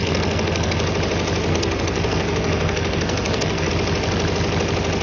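Multi-needle commercial embroidery machine stitching at speed, a steady rapid clatter of needle strokes over a constant hum. It is sewing the outline stitch around the edges of a twill patch to tack it down.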